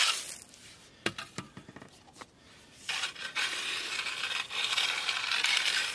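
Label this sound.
rake on gravel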